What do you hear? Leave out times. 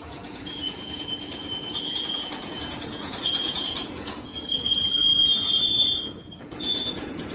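Railway oil tank wagons rolling along the track.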